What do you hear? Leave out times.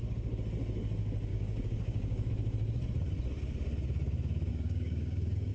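Honda CBR400R's 399 cc parallel-twin engine running under way at low town speed, its note stepping up and down a few times with throttle and gear changes.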